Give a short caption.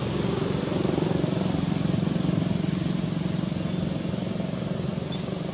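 Steady low hum of a motor vehicle's engine, slowly fading.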